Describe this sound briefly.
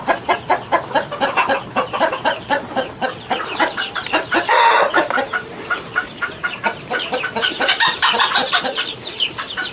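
Hens clucking in a farmyard.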